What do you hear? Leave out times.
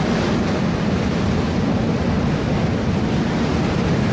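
Ocean surf breaking and washing against a boulder rock wall, a steady rushing noise that swells and eases slightly, with wind buffeting the microphone.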